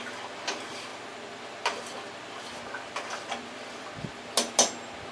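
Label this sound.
spoon on pot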